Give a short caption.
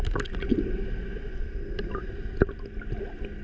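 Seawater sloshing and gurgling around a camera held at the surface, half in and half out of the water, among kicking snorkelers.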